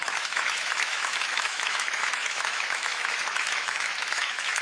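Audience applauding steadily, a dense patter of many hands clapping at once.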